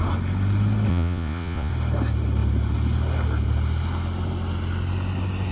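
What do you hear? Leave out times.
Vehicle engine running with a low drone, revving up and down several times under load while a car is towed through mud.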